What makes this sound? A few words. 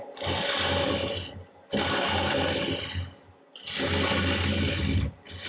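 wood lathe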